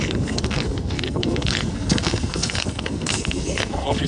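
Wind rumbling on the microphone, with scattered crisp crunches of boots on snow-covered ice.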